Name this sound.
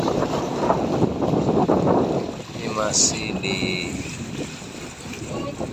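wind noise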